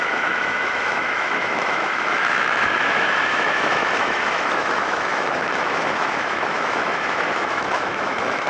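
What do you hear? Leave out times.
Steady wind and road rush on the action camera of a Suzuki SV650S motorcycle at riding speed.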